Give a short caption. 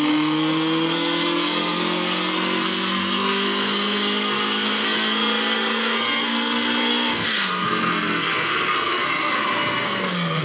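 A 2013 BMW M5 (F10) twin-turbo V8 through a RacePrecision GTS stainless exhaust, doing a full-throttle pull on a chassis dyno.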